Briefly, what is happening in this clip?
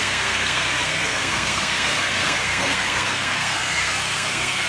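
Water spray from a pressure-washer wand hissing against a canvas awning, over the steady running of the pressure washer's Honda GX390 single-cylinder engine.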